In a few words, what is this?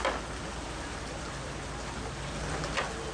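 ambient noise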